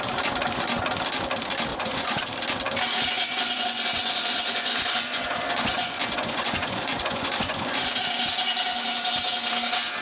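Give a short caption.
Nelson Brothers 5 hp governed single-cylinder stationary engine running steadily under its governor, driving a belted buzz saw, with a rapid regular firing beat.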